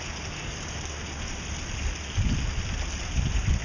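Steady hiss of a storm downpour falling on the ground and the porch roof during a hailstorm. Irregular low buffeting rumbles join in about halfway through.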